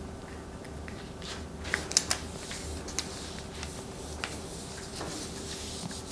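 Paper rustling and light taps as a printed sheet is pressed and smoothed onto poster board by hand, with a few sharper clicks about one and a half seconds in. A faint steady hum sits underneath.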